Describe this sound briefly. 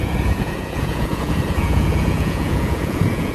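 A sailing ketch's inboard engine running steadily while the boat is under way, with water rushing along the hull.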